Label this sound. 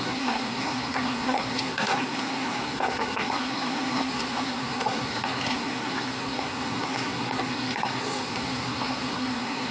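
cutlery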